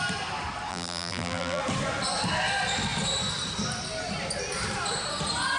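A basketball bouncing on a hardwood court in a large gym hall, mixed with the indistinct calls of players and spectators.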